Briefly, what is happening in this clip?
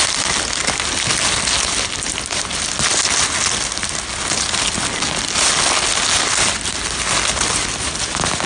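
Dry leaf litter and soil rustling as a hand digs into the forest floor and pulls up clumps of red club-shaped plants.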